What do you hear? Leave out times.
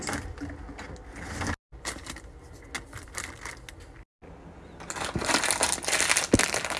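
Plastic snack wrappers crinkling as a hand rummages through a pile of fruit-snack packets.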